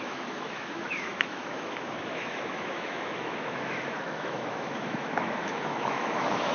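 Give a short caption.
Steady rushing outdoor noise.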